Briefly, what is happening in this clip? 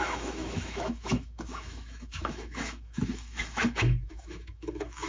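Handling noise from a large book and its slipcase on a wooden surface.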